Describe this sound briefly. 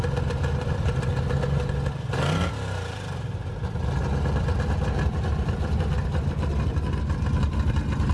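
Carbureted V8 of a 1970s drag car running at idle.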